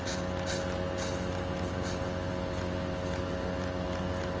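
Fire hose shooting a steady jet of water, over the constant hum of a fire engine's pump. A few short sharp sounds come in the first two seconds.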